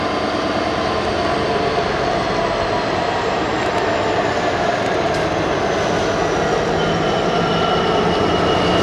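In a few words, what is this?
diesel locomotive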